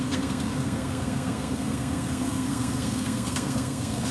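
Steady low hum of a pellet grill's combustion fan running while the grill is lit and up to temperature, with a few faint clicks.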